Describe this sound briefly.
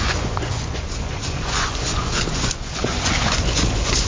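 Dogs playing together on grass: irregular dog vocal sounds and scuffling.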